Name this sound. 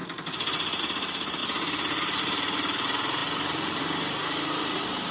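engine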